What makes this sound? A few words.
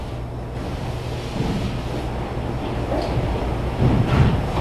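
chalk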